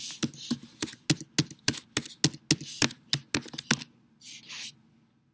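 Typing on a keyboard: a quick run of sharp key clicks, about four a second, that stops about four seconds in. A couple of soft hissy sounds and one last click follow near the end.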